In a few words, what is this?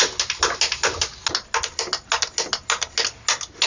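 fuel priming pump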